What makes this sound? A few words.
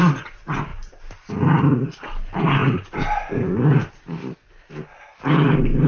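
dog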